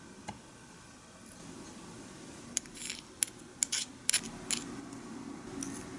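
A tiny metal spoon clinking and scraping against a small ceramic dish and a glass bowl as ingredients are scraped off: a quick run of sharp little clicks in the middle, a few more near the end.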